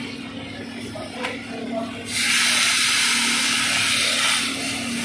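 A steady hiss of gas or spray from a nozzle starts abruptly a little over two seconds in and keeps going.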